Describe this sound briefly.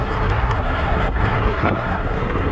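Steady rushing and low rumbling noise of riding along on an electric scooter.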